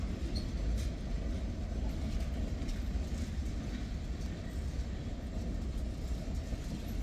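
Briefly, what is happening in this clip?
Freight cars of a mixed manifest train rolling past close by: a steady, loud rumble of steel wheels on the rails.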